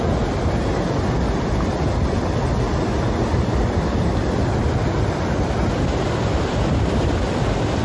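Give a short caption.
Stream water rushing over rocks in a small cascade into a pool: a steady, loud rush with wind buffeting the microphone.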